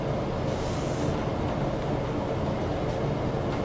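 Steady low background hum, with a faint brief scratch about a second in.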